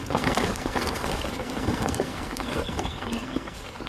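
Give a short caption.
Specialized Enduro mountain bike rolling down a dirt trail: a steady rush of tyre noise with scattered knocks and rattles from the bike over bumps.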